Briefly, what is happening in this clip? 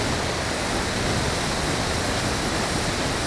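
Steady rush of airflow over the onboard camera microphone of a foam FPV RC plane in flight.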